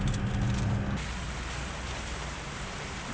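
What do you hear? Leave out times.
Ford Transit camper van's engine running while driving, heard from inside the cab as a steady low drone.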